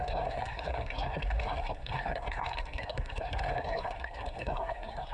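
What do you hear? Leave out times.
Stream current gurgling and bubbling over rocks, heard through a submerged camera, with many small ticks and a low rumble.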